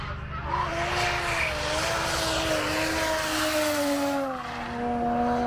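Drift car engine held at high revs while the tyres squeal through a slide. The tyre noise stops about four and a half seconds in, and the engine note drops slightly and runs on steadily.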